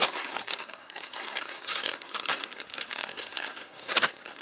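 White plastic poly mailer crinkling as a folding knife blade slits it open along the top, with irregular crackles of the plastic throughout.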